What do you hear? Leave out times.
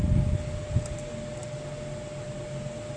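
Steady room hum and hiss with a faint constant whine, typical of a fan running.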